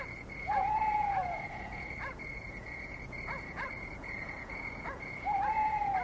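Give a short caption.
Night-time animal ambience: a steady, high chirring like crickets.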